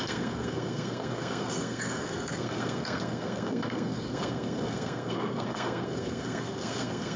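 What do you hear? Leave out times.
Room noise in a small hall.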